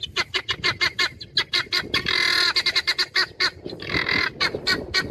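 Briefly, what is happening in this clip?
Helmeted guinea fowl calling.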